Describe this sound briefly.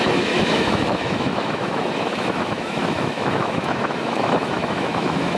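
Passenger train running along the track, heard from an open coach window: wheels clattering over the rails with a steady rush of air.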